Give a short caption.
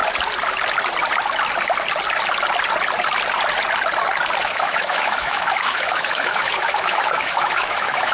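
Creek water flowing over stones, a steady babbling and trickling that never lets up.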